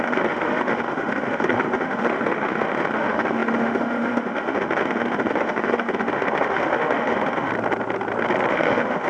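Yamaha Fazer YS250 single-cylinder engine running steadily on the move, mixed with steady wind noise over the microphone.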